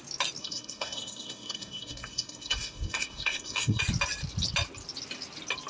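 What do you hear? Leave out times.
A metal spoon clinking and scraping against a plate and a small bowl as dry spices are scraped into yogurt and stirred in. There are scattered clinks throughout.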